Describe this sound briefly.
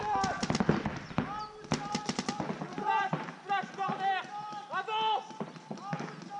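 Paintball markers firing rapid strings of shots during a game.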